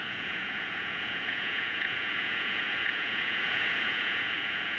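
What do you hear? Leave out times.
Steady rush of air over a paraglider-mounted camera's microphone during a winch-towed climb: a constant hiss that swells slightly now and then.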